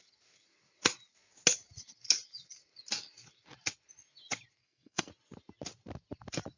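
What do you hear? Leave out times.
Short curved hand blade chopping and scraping grass and soil along a footpath while weeding.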